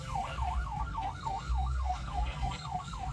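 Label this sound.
ambulance siren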